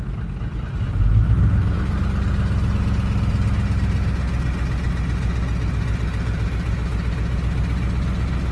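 Ford 5.4-litre three-valve Triton V8 in a 2004 F-150, heard at the front wheel well, idling in drive and then given light throttle about one and a half seconds in, its note stepping up and holding. The rattling knock under light throttle is phaser oscillation: the cam phasers unlock and jump around on low, inconsistent oil pressure or weak return springs.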